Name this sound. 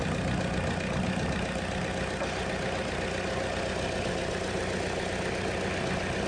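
diesel engine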